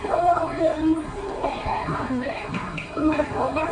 Buddhist Temple, Luzhou District, New Taipei City - Taiwanese Opera
Outdoor Taiwanese Opera, Standing close to the drums, Binaural recordings, Sony PCM D50 + Soundman OKM II
22 October 2013, ~17:00